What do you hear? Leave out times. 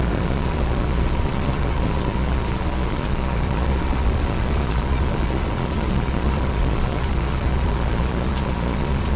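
Tractor engine running steadily while pushing a front-mounted snow plough blade through snow.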